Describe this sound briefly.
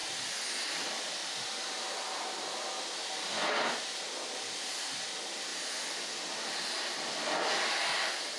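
Paint being sprayed: a steady hiss of air and paint from the sprayer.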